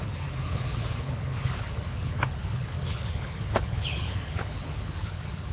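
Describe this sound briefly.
A steady, high-pitched chorus of insects such as crickets or cicadas over a continuous low rumble.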